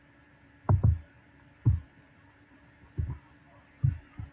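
A computer mouse being clicked, picked up as about six soft, low thumps at uneven intervals, two of them close together about a second in.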